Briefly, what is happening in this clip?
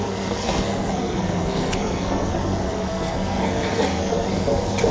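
Long-reach demolition excavator running steadily as it breaks up a concrete building, with scattered cracks and clatter of breaking concrete and falling debris.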